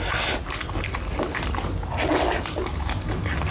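Close-up eating sounds of two people chewing mutton curry and rice: a run of small wet clicks, lip smacks and chewing noises. A short muffled vocal sound comes about two seconds in.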